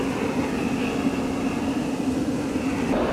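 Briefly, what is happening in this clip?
Liquid-fuel blowtorch burning with a steady roar.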